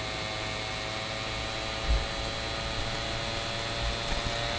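Steady hum with a faint high whine, broken by low rumbles of wind buffeting the microphone about two, three and four seconds in.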